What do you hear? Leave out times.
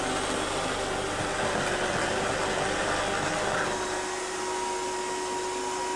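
Optimum 9900 high-speed blender running, blending soaked cashews, water, syrup and vanilla into a smooth cream.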